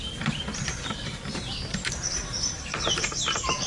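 A few sharp clicks and light scrapes of a screwdriver working the mounting screws of an induction cooktop's heating coil. Birds chirp repeatedly in the background, more often in the second half.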